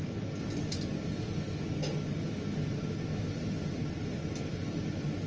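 Steady low mechanical rumble and hum of a tower crane's machinery, heard inside the operator's cab, with a few faint clicks.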